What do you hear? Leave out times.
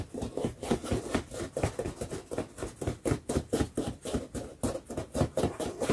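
Hands handling and pressing a foam helmet.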